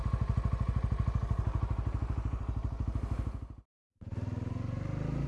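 Honda Winner X's 150 cc single-cylinder engine idling, heard close up as a steady rapid pulse; the owner finds it fairly smooth on Motul 5100 10W-30 oil, with a ticking that he takes for normal injector noise. It cuts off about three and a half seconds in, and the same bike's engine is then heard running from the rider's seat as it pulls away.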